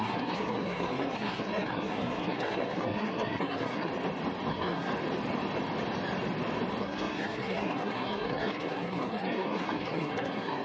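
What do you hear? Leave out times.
Freight train of open-top hopper cars rolling past close by on curved track: a steady, unbroken noise of steel wheels on rail with a thin, steady high tone running through it.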